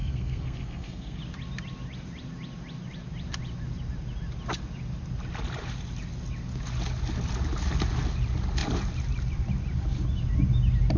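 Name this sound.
boat motor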